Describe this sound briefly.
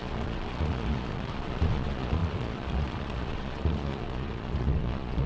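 Heavy rain pouring steadily onto a dirt road, with a low rumble of thunder underneath.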